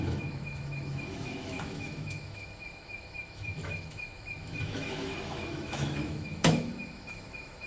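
A switched-off hand-held tile cutter (angle grinder) is rolled along a homemade ball-bearing slide rail, with low rolling rumbles and a sharp knock about six seconds in. Throughout, an insect chirps in a steady, fast, even, high-pitched pulse.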